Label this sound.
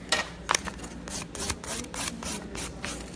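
cuticle pusher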